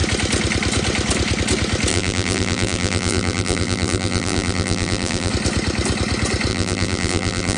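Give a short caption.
Small engine driving a core drilling rig, running steadily with a fast, even beat throughout.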